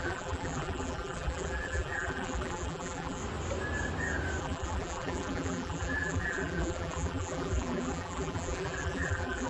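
A bird calling, one short call repeated about every two seconds, five times, over a steady low hum. A faint, rapid high-pitched pulsing runs underneath, like an insect.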